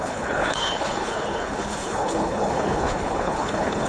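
Steady background rush of a petrol pump forecourt, with two sharp clicks about half a second and half a second in, and a high beep lasting about a second just after the second click.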